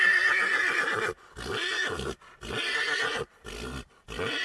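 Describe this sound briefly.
A string of separate animal-sound clips. First come faint short chirps over a low hiss.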